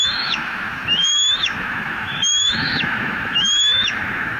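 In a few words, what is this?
bald eagle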